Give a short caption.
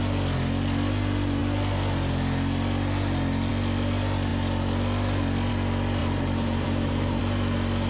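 Can-Am ATV engine pulling.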